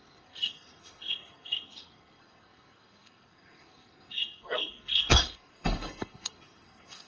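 Birds chirping, a few short high calls and then a louder run of calls, with a sharp knock about five seconds in and a second dull thump just after.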